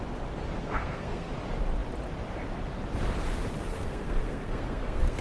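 Wind rumbling on the microphone, with faint barking from a distant hunting dog and a few knocks of handling near the end.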